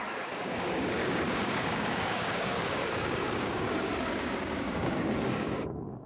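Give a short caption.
Solid-fuel ballistic missile launching.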